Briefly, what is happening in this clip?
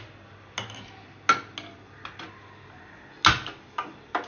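Stainless-steel pressure cooker pot knocking against the iron pan support of a gas stove as it is set on the burner. It makes a series of sharp metal clinks and knocks at irregular intervals.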